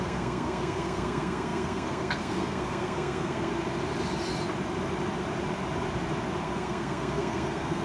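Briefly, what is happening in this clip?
JCB backhoe loader's diesel engine running steadily while the machine works, with a few faint clicks over it.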